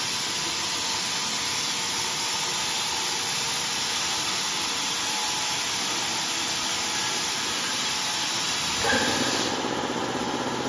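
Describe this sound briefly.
Industrial frame mixer's electric drive running with a steady mechanical noise.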